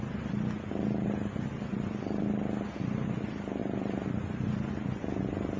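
Domestic cat purring close up, a steady low purr that swells and eases with each breath, about once every second and a half.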